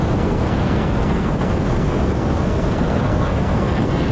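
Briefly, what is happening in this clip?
Heavy wind noise buffeting a helmet-mounted microphone on an electric motorcycle at highway speed, mixed with tyre and road noise and no engine note. The steady noise swells briefly into a higher hiss a few times.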